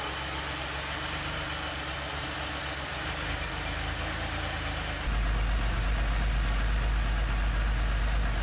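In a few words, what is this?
car engine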